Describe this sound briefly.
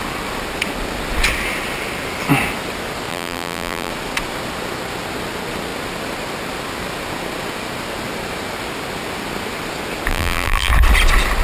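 Kayak fishing sounds.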